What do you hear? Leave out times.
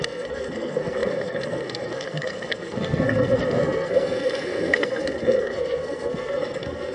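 Scuba regulator exhalations heard underwater.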